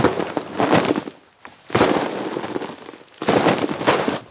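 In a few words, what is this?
footsteps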